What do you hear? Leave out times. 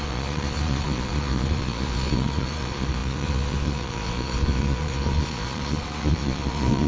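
Liebherr 944 crawler excavator's diesel engine running under load with a steady whine as it digs and raises a full bucket, over a continuous low rumble.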